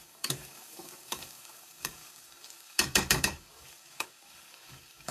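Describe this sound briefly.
A spoon stirring broad beans through fried tomato and pepper paste in a pot, knocking and scraping against the pot in irregular clicks.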